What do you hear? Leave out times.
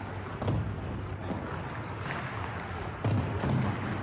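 Hockey skate blades scraping and carving on rink ice, with several sharp knocks scattered through, over steady rink background noise.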